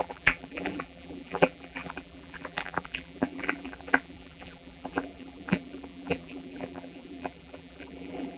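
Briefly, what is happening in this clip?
Close-miked mouth sounds of a person chewing raw honeycomb: many irregular wet, sticky smacks and clicks as the wax comb and honey are worked in the mouth.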